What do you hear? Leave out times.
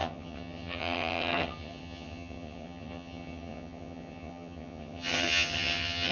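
Long rubber balloons being blown up by mouth: long, loud puffs of breath rushing into the balloon, separated by pauses, with a few sharp clicks and a steady low hum underneath.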